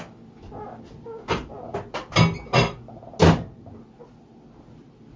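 Whirlpool over-the-range microwave door being shut and a plastic microwave egg boiler handled on the counter: a run of sharp clicks and knocks, the loudest about three seconds in.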